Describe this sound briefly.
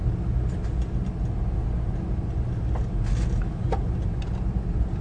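Steady low background rumble, with a few light clicks and taps as hands handle the opened metal chassis of an HP3478A bench multimeter.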